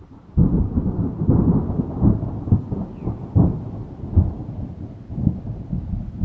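Thunder: a rolling rumble that breaks in suddenly under half a second in, with repeated irregular cracks, and keeps rumbling as it slowly fades.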